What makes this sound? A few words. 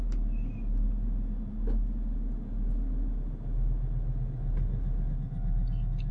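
drone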